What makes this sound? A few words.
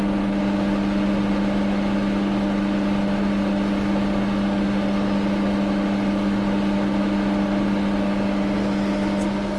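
electric motor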